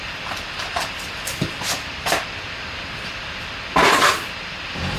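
Cardboard hobby box and foil-wrapped trading-card pack being handled on a tabletop: scattered light taps and rustles, with a louder rustle of the pack about four seconds in.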